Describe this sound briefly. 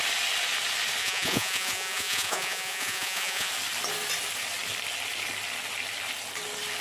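Cubed potatoes sizzling steadily in hot oil in a metal kadai, frying until browned, with a few sharp scrapes and taps of a metal spatula stirring them.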